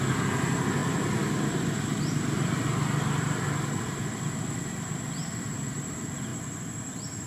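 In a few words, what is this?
vehicle engine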